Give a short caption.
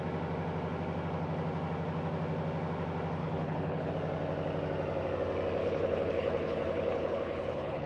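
2022 Ram 1500's 5.7-litre Hemi V8 remote-started: a short crank.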